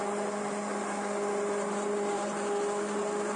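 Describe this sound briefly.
Electric stick blender running steadily at one speed, its motor giving a constant pitched whine as it purees boiled spinach and milk.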